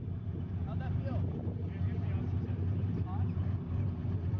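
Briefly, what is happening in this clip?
Drift cars' engines running hard with tyre noise.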